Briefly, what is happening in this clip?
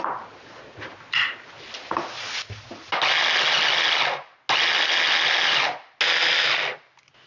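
A few light knocks as butter cubes drop into the plastic bowl.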